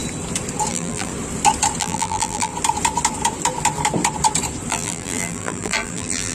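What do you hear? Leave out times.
A spoon beating eggs in a steel mug.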